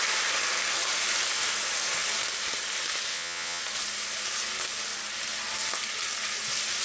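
Ground beef and onions with tomato paste sizzling steadily in a hot nonstick skillet as a spatula stirs them, with a few sharp clicks along the way.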